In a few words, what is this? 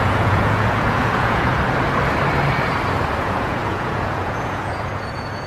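ambience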